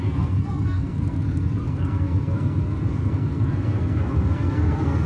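A field of dirt-track Limited Late Model race cars' steel-block V8 engines running under throttle around the oval, a dense steady drone that grows louder near the end as the cars come closer.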